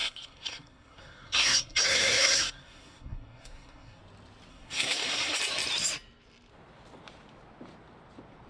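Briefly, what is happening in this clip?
Power drill boring into a metal square tube with a resharpened twist bit, running in short bursts under load.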